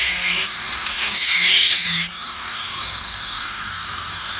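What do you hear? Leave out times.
Dremel rotary tool with a cutting disc cutting into a plastic laptop-battery housing: a loud, gritty whine whose pitch wavers as the motor is loaded.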